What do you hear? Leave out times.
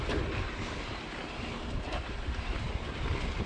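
Wind buffeting the microphone of a mountain bike rolling over a dirt and gravel trail, with tyre crunch and scattered clicks and knocks from the bike rattling over the rough ground.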